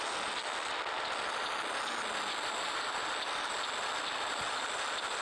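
Loud, steady, harsh hiss-like noise from a Scratch game's glitchy "you lose" screen. It cuts off suddenly near the end.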